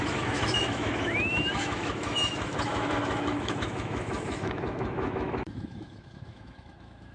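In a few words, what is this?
tractor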